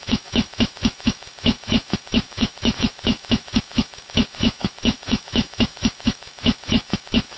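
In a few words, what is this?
ticking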